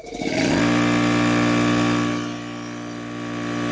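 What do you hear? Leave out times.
Craftsman 25-gallon upright air compressor switched on with a click.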